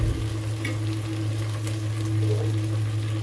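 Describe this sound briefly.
Chicken feet browning in a hot pan, sizzling steadily, with a few sharp clicks of a utensil against the pan. A steady low hum runs underneath.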